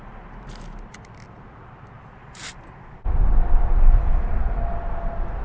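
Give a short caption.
Two short hisses of a PB Blaster aerosol can spraying penetrating oil through its straw.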